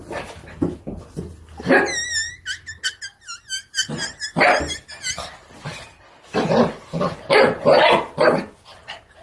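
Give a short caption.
Ten-week-old Spanish water dog puppies barking, yapping and growling at play, in short scattered bursts with pauses between.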